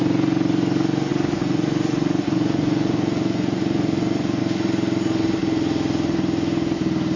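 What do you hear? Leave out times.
Honda Supra X motorcycle's four-stroke single-cylinder engine running steadily just after starting. It is on its first run after a rebuild with a new piston, connecting rod and crankshaft bearing.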